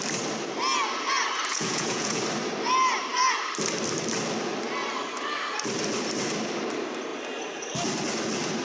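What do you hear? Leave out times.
Futsal being played on a wooden sports-hall floor.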